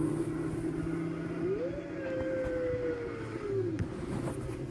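A car's engine droning steadily while cruising, played back from a television. Partway through, a gliding tone rises, falls slowly, then cuts off with a click.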